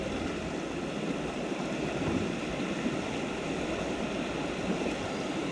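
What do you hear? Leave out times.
Steady rushing of river water flowing.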